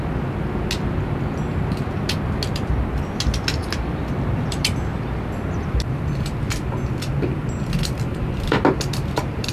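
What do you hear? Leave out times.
Kitchen knives peeling and cutting vegetables by hand: many small clicks and scrapes of blades on roots and carrots.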